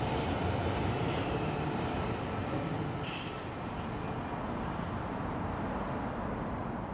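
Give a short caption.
Helsinki metro trains.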